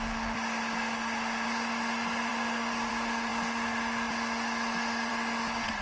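Electric heat gun running with a steady hum and rush of air as it shrinks heat-shrink tubing over crimped cable lugs. It is switched off about five and a half seconds in, its fan winding down with a falling pitch.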